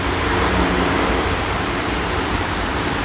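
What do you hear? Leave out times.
Steady background noise with a low hum and a faint, thin high-pitched tone, no voices.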